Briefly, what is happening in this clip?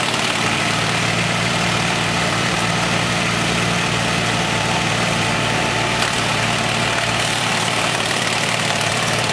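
Diesel engine of a wood chipper running steadily at a constant speed.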